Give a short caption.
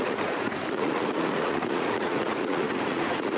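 Aerial fireworks bursting in rapid succession: a dense, unbroken crackle of bangs.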